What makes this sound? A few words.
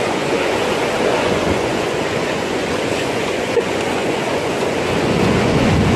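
ocean surf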